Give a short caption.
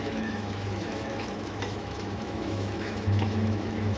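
Paniyaram sizzling in oil in the wells of a paniyaram pan while a metal spoon turns them, scraping and clicking against the pan.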